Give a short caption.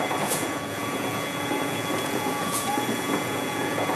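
Epson SureColor S50610 wide-format printer printing a banner.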